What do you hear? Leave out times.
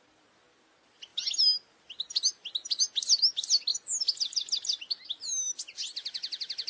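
European goldfinch singing: phrases of quick, high twittering notes and trills broken by short pauses.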